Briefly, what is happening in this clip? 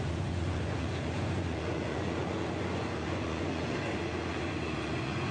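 V/Line A class diesel-electric locomotive running under load with a passenger train, a steady low engine drone.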